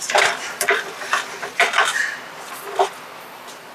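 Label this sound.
utensils on pans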